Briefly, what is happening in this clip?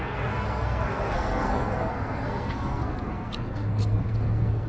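City street traffic: vehicles passing.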